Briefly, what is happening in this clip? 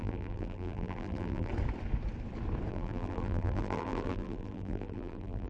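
Mountain bike riding over a rough trail, with wind rumbling on the microphone and a steady run of small knocks and rattles from the tyres and frame.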